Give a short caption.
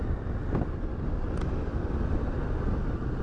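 Kawasaki Versys 650's parallel-twin engine running steadily while riding along the road, mixed with wind noise over the helmet-mounted microphone.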